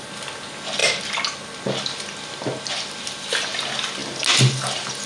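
A person drinking cola from a plastic bottle: quiet gulps and liquid sloshing with bottle handling, and one louder, sharp sound a little before the end.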